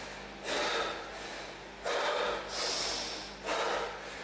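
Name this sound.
breathing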